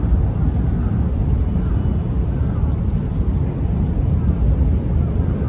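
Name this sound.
crow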